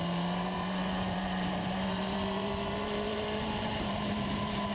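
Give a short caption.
Motorcycle engine running under way, its note steady but shifting slowly in pitch.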